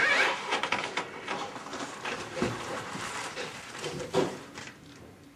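Rustling and rubbing handling noise with a few light clicks and knocks as the handheld camera is moved about. It dies down near the end.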